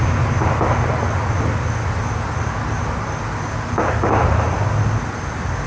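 Outdoor ambience: a steady low rumble under a faint, high, evenly pulsing insect trill, with a couple of short knocks about three and a half seconds in.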